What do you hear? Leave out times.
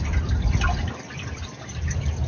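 Water spilling and trickling through a pond outlet, with many small drips and splashes.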